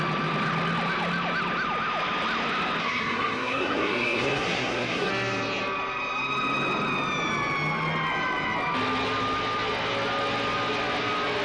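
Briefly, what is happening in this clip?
Several fire-engine sirens wailing at once, their pitches gliding up and down and overlapping, over steady held tones and a dense bed of noise.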